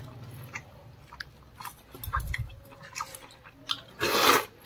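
A person chewing a mouthful of mutton curry with its fat: soft wet chewing and small mouth clicks, with a brief louder rush of noise about four and a half seconds in.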